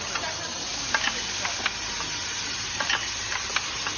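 Automatic cosmetic ampoule machine running: a steady hiss with sharp mechanical clicks from its pneumatic heads and indexing turntable, about two a second at uneven intervals.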